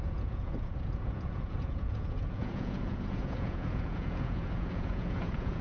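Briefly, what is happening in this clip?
Toyota 4Runner driving on a rough dirt trail, heard from inside the cabin.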